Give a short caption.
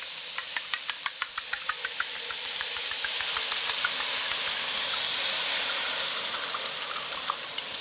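Sliced onion, bell pepper and carrot sizzling in oil in a hot steel wok.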